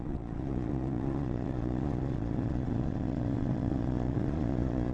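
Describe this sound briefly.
KTM 950 Adventure's V-twin engine running under way, its pitch rising and falling with the throttle, over a steady rush of wind and road noise.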